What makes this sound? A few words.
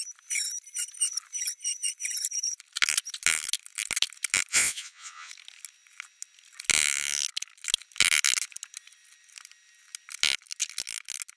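multi-tool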